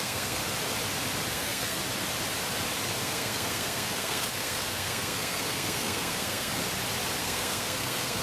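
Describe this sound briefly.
A river rushing over rocks: a steady, even hiss that does not change.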